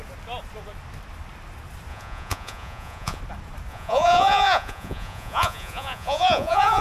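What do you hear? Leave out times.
Outdoor volleyball rally: players' shouted calls come and go across the court.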